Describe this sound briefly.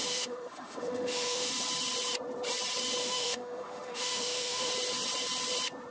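Small electric polishing tool running with a steady hum.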